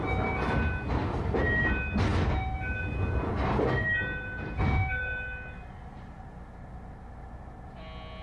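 Station sounds beside a stopped JR 221 series train before departure: a string of short beeping tones at changing pitches over several loud rushes of noise. The noise dies down about five and a half seconds in, and a short chime sounds near the end.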